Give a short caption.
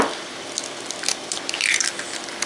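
An egg being cracked and opened by hand: a few sharp taps and clicks.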